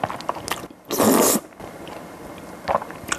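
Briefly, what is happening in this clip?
Close-up slurping of cream pasta noodles.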